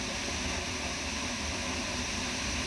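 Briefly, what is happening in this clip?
Steady in-flight wind rush over a camera mounted outside below the wing, with a Sonex light aircraft's engine and propeller droning underneath at constant power.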